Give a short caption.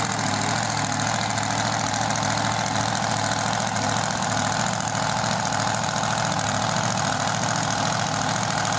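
Mega mud truck's big engine idling with a steady rumble.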